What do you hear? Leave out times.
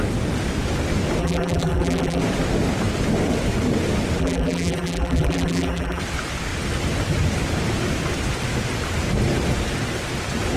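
Thunderstorm.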